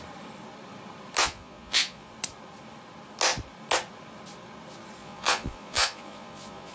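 Hand claps, sharp and loud, in three pairs: the two claps of each pair about half a second apart, the pairs about two seconds apart.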